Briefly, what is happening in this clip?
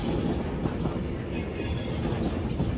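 A rake of DB MLA box wagons rolling past on the track with a steady rumble and wheel clatter.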